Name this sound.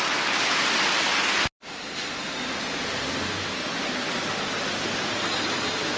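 street traffic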